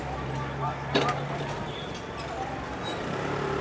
Fruits and vegetables wholesale market
Sony Hi-MD MZ-RH1 +Sony ECM-MS907